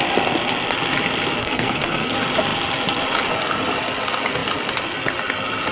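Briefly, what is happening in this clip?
HO-scale Shay model locomotive running: a steady mechanical whirring and hiss from its small motor and gearing, with frequent small sharp clicks from the wheels and drive on the track.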